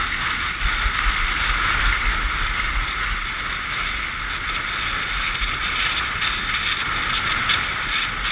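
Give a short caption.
Steady rushing and scraping of a rider sliding fast down groomed, hard-packed snow.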